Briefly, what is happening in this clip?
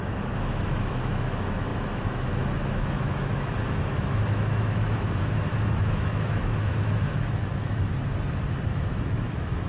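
A car driving along a road: a steady low rumble of engine and tyre noise that continues throughout.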